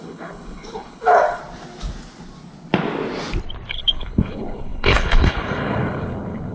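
Two 12-gauge shotgun shots fired in quick succession, about a third of a second apart, a little past five seconds in.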